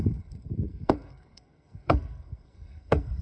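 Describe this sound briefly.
Ground and polished flint axe head on an ash haft chopping into a standing tree trunk.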